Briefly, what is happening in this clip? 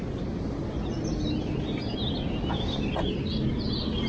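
Steady low rush of water pouring through a spillway, with faint bird chirps over it and a few sharp clicks.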